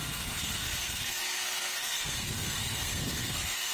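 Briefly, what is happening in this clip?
iBell 650-watt corded electric drill running at full speed while boring a hole into wood. The low part of the sound drops away and comes back a few times as the bit's load changes.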